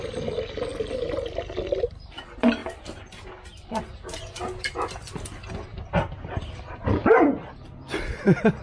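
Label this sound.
dog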